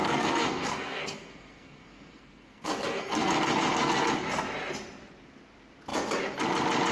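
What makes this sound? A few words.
crimping machine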